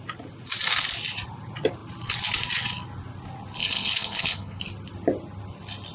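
Five short, crisp rustling scrapes, each under a second and about a second and a half apart, with a few light ticks between: kitchen handling of finely cut onion.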